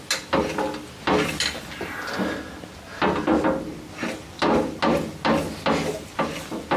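Repeated sharp metallic knocks with a short ring, two or three a second with a pause near the middle, from work on a dented two-stroke expansion chamber clamped in a straightening jig under water pressure.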